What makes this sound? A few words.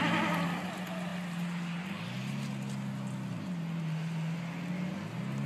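car engine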